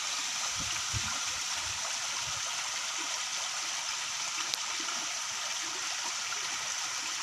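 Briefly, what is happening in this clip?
Shallow stream flowing fast, a steady rushing of water.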